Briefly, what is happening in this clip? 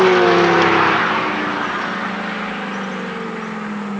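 Heffner twin-turbo Lamborghini Gallardo's V10 passing at speed and pulling away.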